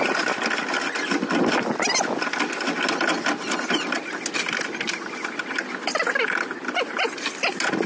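Socket ratchet clicking in short, irregular runs as the rusted tow bar bolts on a Land Rover Defender's rear crossmember are worked loose. A few short chirps come in around five and a half to seven seconds in.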